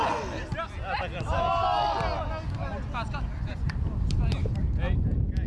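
Men's voices calling out in a few short bursts, over a low rumble, with a few sharp clicks near the end.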